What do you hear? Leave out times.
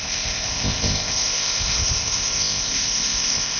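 Electric rotisserie motor turning a spit over a charcoal kettle grill, a steady mechanical running sound with a constant hiss. A few low rumbles come through.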